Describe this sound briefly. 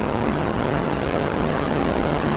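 Whitewater rapids rushing steadily around a kayak, heard from the boat itself, with wind buffeting the microphone.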